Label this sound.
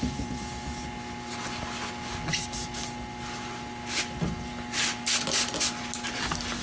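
paper towel rubbing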